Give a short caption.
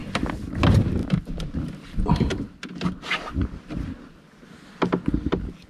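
Irregular knocks and bumps on the hull of a small outrigger canoe, with rustling handling noise as the angler moves about and handles his rod and jig.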